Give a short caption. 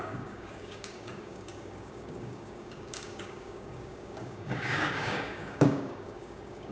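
Wooden-framed panels of a portable pedestal being folded shut into a carrying case.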